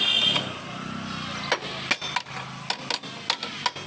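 Hammer knocking on the rear drum-brake assembly of an auto-rickshaw as the brake shoes are changed: about seven sharp metal strikes in the second half. A brief high-pitched beep sounds right at the start.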